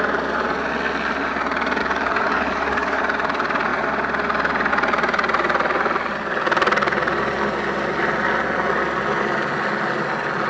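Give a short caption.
Helicopter flying low overhead: a steady rotor and engine drone holding several fixed tones.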